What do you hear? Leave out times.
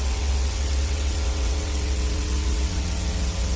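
Steady electrical mains hum with a stack of overtones over constant hiss. It is the noise of the audio track of a silent film, with no other sound.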